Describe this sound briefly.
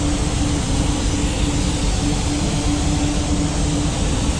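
Gravity-feed compressed-air spray gun hissing as it lays waterborne basecoat onto a car hood.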